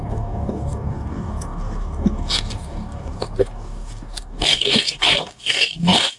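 Footsteps and rustling in dry leaves and undergrowth: several short, irregular crunches in the second half, after a quiet stretch with only a faint steady hum and a few soft ticks.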